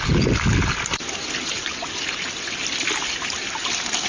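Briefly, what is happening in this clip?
Water running from an outdoor tap through a hose and splashing over vegetables being washed by hand in a basin.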